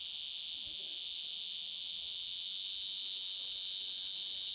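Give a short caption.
Cicada calling: a loud, continuous, high-pitched buzz that holds steady.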